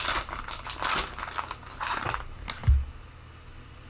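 Foil trading-card pack wrapper crinkling and tearing as the pack is opened and the cards are pulled out, in a run of sharp rustles. A short, soft thump comes just before the three-second mark.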